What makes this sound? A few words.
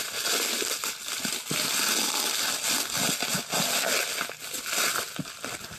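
plastic wrap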